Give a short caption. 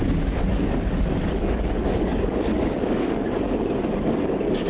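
Train running on the rails, heard from inside the car as a steady, loud rumble of wheels and car body.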